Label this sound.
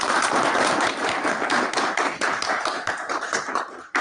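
applause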